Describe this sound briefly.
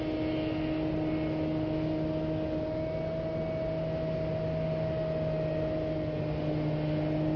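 Distant paramotor engine running: a steady hum that shifts a little in pitch now and then.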